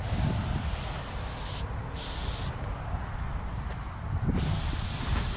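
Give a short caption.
Aerosol spray-paint can hissing in four bursts as a line is sprayed. The first burst is short.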